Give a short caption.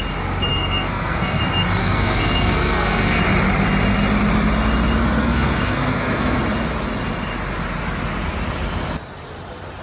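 Tour coach's diesel engine pulling away, its pitch rising as it speeds up across the lot.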